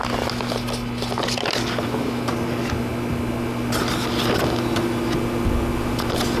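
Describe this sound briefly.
Printed photographs being laid down and slid across a table: scattered light paper slaps and rustles.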